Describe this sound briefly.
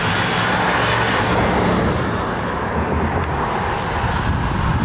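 Road traffic.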